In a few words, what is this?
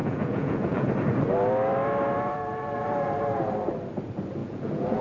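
train whistle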